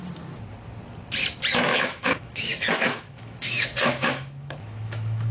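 Cordless drill run into a pine frame rail in three short bursts about a second apart, its motor whine sweeping up and down in pitch. Near the end a steady low hum builds.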